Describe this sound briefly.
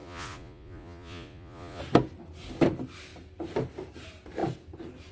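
Hands handling an embroidery machine's hoop bracket and a piece of fabric: scattered knocks and clicks with rustling.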